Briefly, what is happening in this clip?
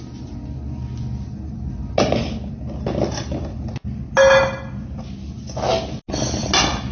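A metal spatula scraping and knocking against a metal kadai while stirring syrup and flattened rice. There are several separate clatters, one with a short metallic ring, over a steady low hum.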